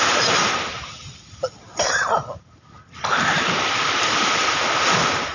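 Small waves washing up on a pebbly shore in two swells of hiss, one at the start and one from about three seconds in, with a brief sharper sound between them.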